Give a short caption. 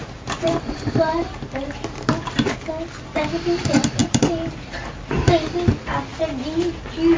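Small plastic and metal clicks and taps as a bracket is fitted by hand onto a water cooler's pump block.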